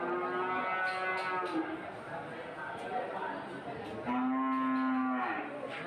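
Cattle mooing twice: a long moo of about two seconds at the start, then a louder, shorter one about four seconds in, over steady background noise.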